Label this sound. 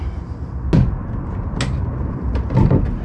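car trim clips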